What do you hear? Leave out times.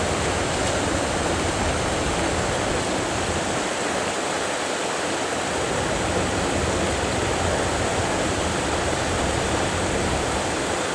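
Shallow river water flowing over a pebbly riffle: a steady rushing.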